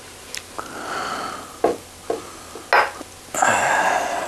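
Handling noise from a glass bourbon bottle as its cap is twisted open: a few clicks and knocks of glass, the sharpest about three seconds in, and a stretch of scraping from the cap near the end.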